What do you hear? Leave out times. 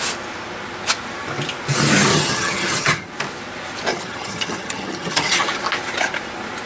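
Sliding-blade paper trimmer cutting glitter craft paper into strips, with paper rubbing and sliding as the sheet is repositioned, and small clicks and taps.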